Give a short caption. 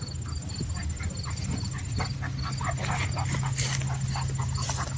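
Field insects.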